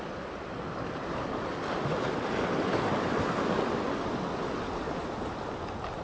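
Seawater surging and washing over a rocky reef flat: a steady rush of surf that swells in the middle and eases toward the end.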